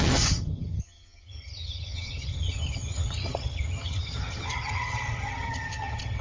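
A swelling whoosh that cuts off about half a second in, then faint farmyard background with a rooster crowing once, a long call a little over halfway through, and small birds chirping.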